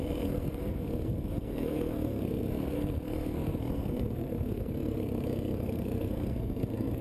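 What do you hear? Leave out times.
Suzuki DR-Z400S single-cylinder four-stroke engine running under load as the bike rides a dirt trail, its pitch rising and falling with the throttle. It is heard through a helmet-mounted camera with a steady low rumble underneath.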